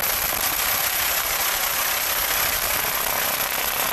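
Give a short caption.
Helicopter noise in flight: a steady rushing drone with a constant high-pitched whine.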